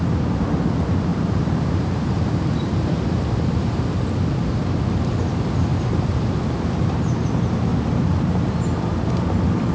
Beveren, België - doel
quite day in the little village of DOEL
DOEL has to disappear for the expansion of the port of Antwerp